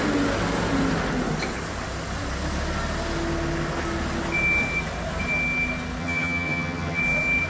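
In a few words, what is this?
backhoe loader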